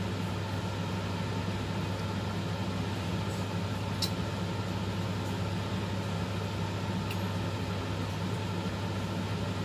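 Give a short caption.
A steady, unchanging low machine hum, with a few faint clicks over it.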